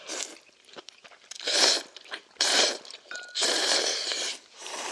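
Ramen noodles being slurped up from the bowl, five loud slurps about a second apart.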